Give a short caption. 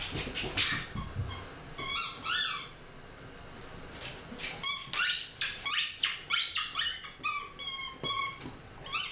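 Dog barking and yelping in play.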